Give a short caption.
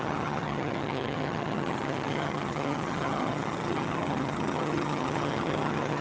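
Diesel engines of blue Ford tractors running as they drive slowly past close by, one after another, with people's voices in the background.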